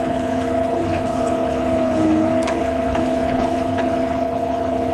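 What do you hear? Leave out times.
Cat 309 CR mini excavator running steadily under work, its engine and hydraulics giving a steady hum with a few light knocks.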